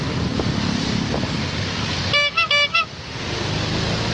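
Motorcycle engine running with road noise in traffic, and a vehicle horn giving a quick run of three or four short toots about two and a half seconds in, with another run starting near the end.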